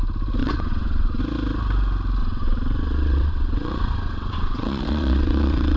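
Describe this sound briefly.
450cc four-stroke single-cylinder enduro motorcycle engine being ridden hard, its pitch rising and falling with the throttle.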